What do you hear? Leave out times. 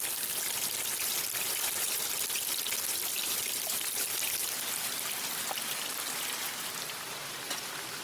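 Water spilling and dripping down a rock face into a pool, a bright splashing hiss with fine drips.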